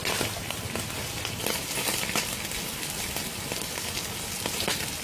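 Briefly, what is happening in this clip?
Open wood fire crackling.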